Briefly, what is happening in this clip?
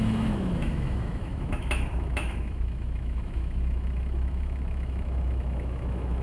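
Nissan Patrol's diesel engine driving over rough off-road ground. It revs up and eases off several times, the pitch rising and falling with the throttle.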